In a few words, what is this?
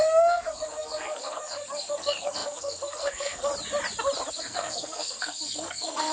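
chicken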